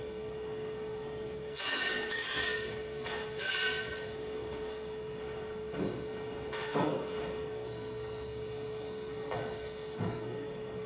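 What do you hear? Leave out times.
Hand-held iron instruments struck, giving ringing metallic strikes over a steady drone tone.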